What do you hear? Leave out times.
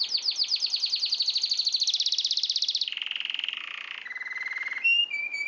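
Domestic canary singing strongly.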